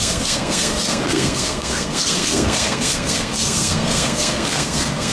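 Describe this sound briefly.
Hands massaging a bare thigh, skin rubbing and sliding over skin in many short, faint strokes.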